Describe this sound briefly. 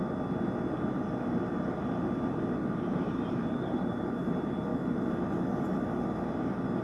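A steady low background hum with a few constant tones running through it, like distant machinery or traffic. Faint high chirps come and go now and then.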